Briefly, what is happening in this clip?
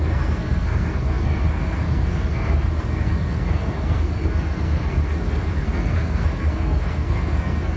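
Steady low rumble of a city bus on the move, its engine and road noise heard from inside the passenger cabin.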